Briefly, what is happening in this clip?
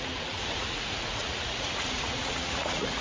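Steady rush of water pouring over a concrete weir into a shallow creek, with some wind on the microphone.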